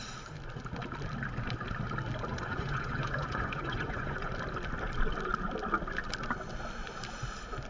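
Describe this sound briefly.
Underwater sound picked up by a diver's camera.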